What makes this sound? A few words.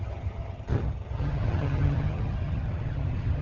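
vehicle engine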